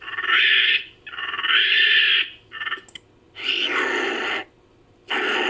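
Homemade imitation of long-tailed macaque calls: five calls of about half a second to a second each, separated by short gaps.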